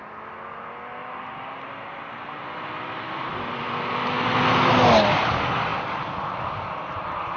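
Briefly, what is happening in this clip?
2018 Audi RS3's turbocharged 2.5-litre five-cylinder engine on its stock exhaust, in two fly-bys.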